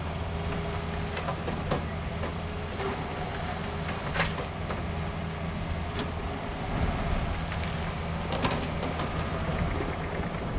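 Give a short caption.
Takeuchi TB260 mini excavator's diesel engine running steadily while the machine works its boom and bucket, with scattered sharp knocks and scrapes of the steel bucket in gravel and dirt.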